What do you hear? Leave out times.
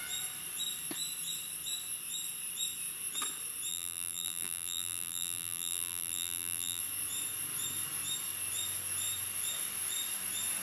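Insects chirping in a steady, evenly pulsing high drone.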